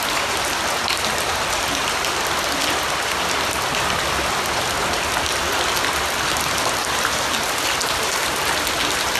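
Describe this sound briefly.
Steady rushing of a fast-flowing, shallow creek over rock ledges and riffles, with a few light clicks.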